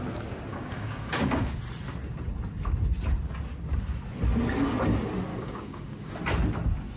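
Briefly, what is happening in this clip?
Wood-veneer wardrobe doors being pulled open by hand: a handful of knocks and clatters.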